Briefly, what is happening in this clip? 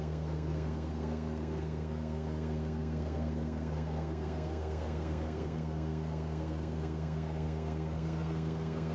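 Cessna 172's piston engine and propeller droning steadily, heard from inside the cabin.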